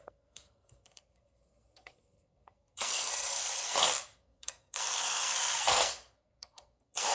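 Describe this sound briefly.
Milwaukee cordless impact wrench running the motor mount bracket bolts into a Honda V6 block.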